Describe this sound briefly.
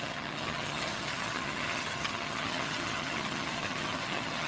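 Fire engine running at the pump under a steady rushing noise while it feeds a monitor water stream.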